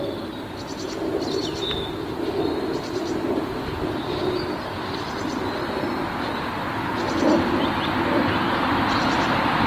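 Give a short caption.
Outdoor birdsong.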